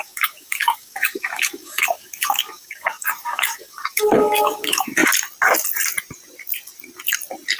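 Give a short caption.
A person eating rice and fish curry by hand, close to the microphone.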